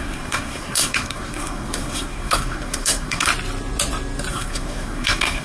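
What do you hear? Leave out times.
Metal spoon clicking against a bowl while fruit pieces are stirred into thick custard.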